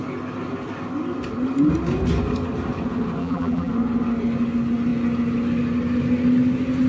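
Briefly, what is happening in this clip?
Front-loading washing machine: the drum tumbles with an uneven low rumble.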